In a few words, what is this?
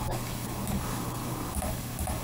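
computer mouse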